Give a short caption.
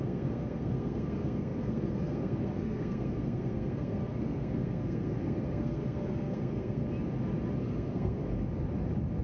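Steady cabin noise inside an Airbus A320 on descent: engine and airflow noise heard through the fuselage as a low, even rush, with a faint steady whine over it.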